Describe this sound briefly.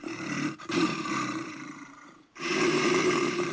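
Brown bear roaring.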